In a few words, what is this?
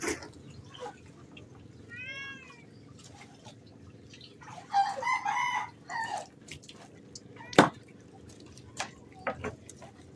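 cat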